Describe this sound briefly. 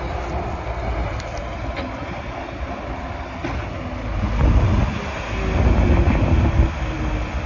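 Heavy diesel machinery running.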